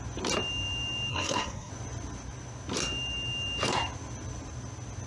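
Limit switch on a 3D-printed blast gate clicking as the gate moves, two rounds of it. Each time the switch closes, a multimeter in continuity mode gives a steady high beep for about a second, which stops at the next click: the switch is making and breaking contact as it should.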